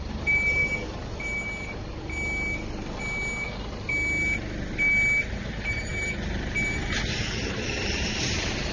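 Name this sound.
truck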